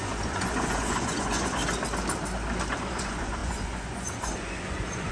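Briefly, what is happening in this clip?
Heavy earthmoving machinery (bulldozer and dump trucks) running steadily with a deep diesel rumble, with a few short knocks or clanks now and then.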